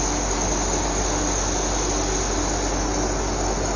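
Steady background noise: an even hiss with a constant low hum underneath, and no distinct events.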